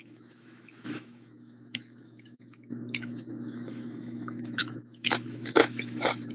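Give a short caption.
A person chewing and crunching jalapeño chips close to the microphone, in bouts of rapid crunches with short pauses between them, over a low hum.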